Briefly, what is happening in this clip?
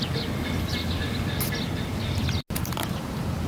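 Outdoor ambience.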